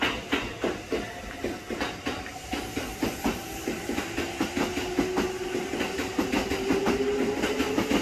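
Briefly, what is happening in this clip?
Kintetsu Ise-Shima Liner express train pulling out of the station: its traction motors whine steadily higher in pitch as it gathers speed, and its wheels clack over the rail joints.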